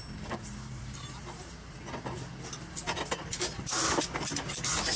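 Steel rebar clinking and clicking against a hand-operated lever rebar bender as bars are set and bent, with a quick series of sharp metallic clicks in the second half, over a steady low hum.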